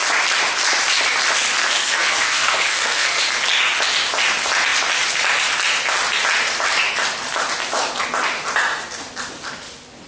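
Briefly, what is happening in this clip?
Audience applauding steadily.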